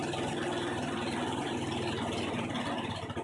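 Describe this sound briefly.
Lawnmower engine driving a 12-volt alternator, bogging down under a 100-amp load on the battery bank.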